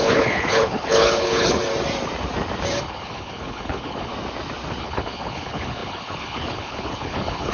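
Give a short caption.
Steam locomotive whistle sounding in two longer blasts and a short final toot over the running noise of a train on jointed track. The rumble and clickety-clack of carriage wheels continue throughout.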